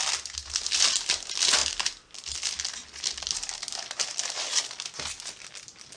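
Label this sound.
shrink wrap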